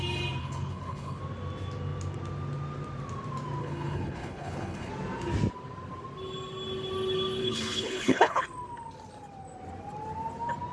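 A siren wailing, its pitch slowly rising and falling about every five seconds, with a sharp knock about five and a half seconds in.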